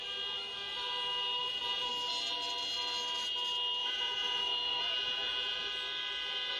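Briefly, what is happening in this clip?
Many car horns honking together in long, overlapping blasts at several pitches.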